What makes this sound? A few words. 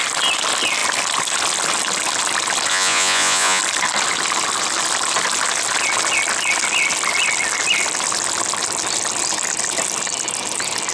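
simmering stew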